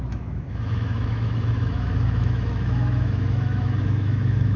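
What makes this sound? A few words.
engine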